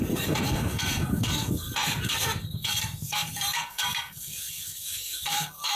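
Metal spatula and ladle scraping and clanking on a large flat iron griddle as chowmein noodles are tossed and stir-fried. The strokes come in a quick run, about two a second, with a short lull about three and a half seconds in.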